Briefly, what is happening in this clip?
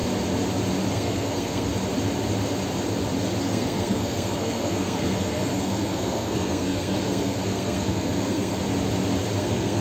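Steady mechanical drone carrying a low, even hum.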